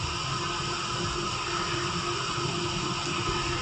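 Steady hiss with a faint constant hum: background room tone picked up by the microphone.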